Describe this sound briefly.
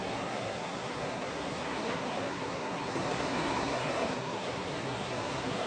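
Ocean surf: waves breaking and washing in, a steady rushing noise, with wind on the microphone.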